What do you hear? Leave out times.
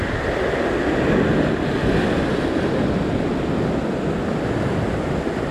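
Ocean surf breaking and washing over coastal rocks, a continuous rush that rises and falls with the swells, with wind buffeting the microphone.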